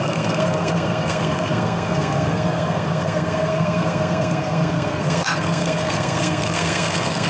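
Steady low machine hum of kitchen background noise, with faint soft handling sounds and one sharp click about five seconds in.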